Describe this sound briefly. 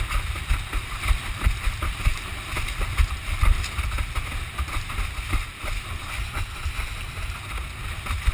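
Windsurf board planing fast over choppy sea: steady water hiss and spray with irregular splashes, under a low rumble of wind buffeting the microphone in gusts.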